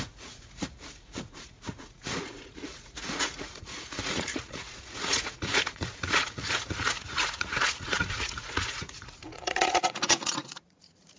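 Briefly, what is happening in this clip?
Hands squeezing and kneading thick slime.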